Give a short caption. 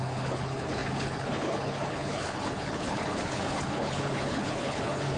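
Interior of a moving bus: a steady engine hum under road noise, with scattered rattles and knocks from the body.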